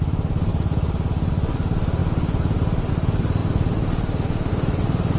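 Royal Enfield single-cylinder motorcycle engine running steadily at road speed, heard from on board the bike, with a fast, even exhaust beat.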